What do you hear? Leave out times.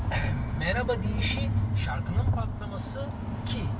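Two people talking inside a moving car's cabin, over the steady low rumble of the engine and tyres on the road.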